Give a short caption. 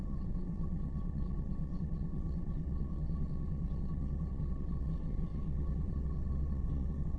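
Rear-loader garbage truck's diesel engine running steadily at the curb, with a steady high whine over the low hum.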